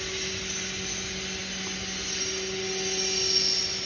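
Steady machinery hum in a workshop: a low, even drone with two constant tones under a steady hiss.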